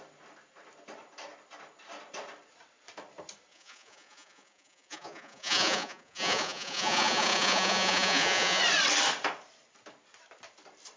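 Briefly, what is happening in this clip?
Scattered knocks and clatter from handling the microwave against the cabinet.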